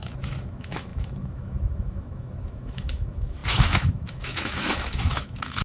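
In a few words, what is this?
plastic packaging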